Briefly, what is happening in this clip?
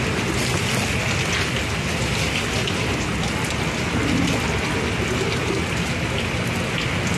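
Steady rain falling on waterlogged, muddy ground, with a few sharper drop ticks scattered through it.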